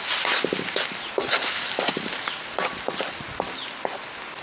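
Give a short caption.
Wooden spatula scraping and tapping against a metal wok as a thick curry paste is stirred, giving a run of sharp clicks and knocks.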